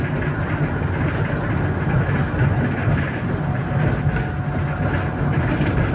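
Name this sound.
bus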